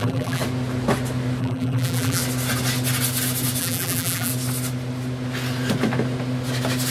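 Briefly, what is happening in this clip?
Hand sanding of a solid-wood frame with sandpaper: runs of quick back-and-forth rubbing strokes broken by short pauses. A steady low hum runs underneath.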